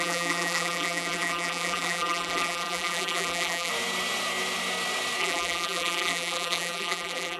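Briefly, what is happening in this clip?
Model tracked firefighting fan unit (an RC LUF) running steadily: a high, even whine from its fan with rushing air as it blows a water mist.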